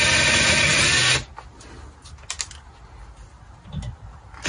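Handheld power drill boring a shallow pin-wrench hole into the metal end cap of a Volvo Penta outdrive trim-tilt hydraulic cylinder, in two short runs: the first stops about one and a half seconds in, and the next starts near the end.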